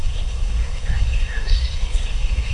Berlin, Buch, Mittelbruch / Torfstich - wetland, nature reserve
05:00 Berlin, Buch, Mittelbruch / Torfstich 1